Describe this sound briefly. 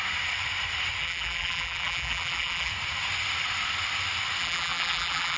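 Loud, steady rush of freefall wind blasting over a helmet-mounted camera's microphone as the skydiver falls through the air.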